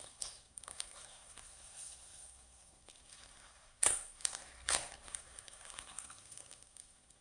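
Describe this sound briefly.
Hands squeezing, folding and poking thick slime mixed with beads and glitter, making irregular sticky crackles and clicks.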